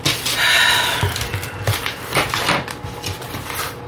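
Bubble wrap packaging crinkling and rustling as it is pulled off by hand: a longer crinkle about half a second in, then a series of sharp clicks and taps as the wrapped items are handled.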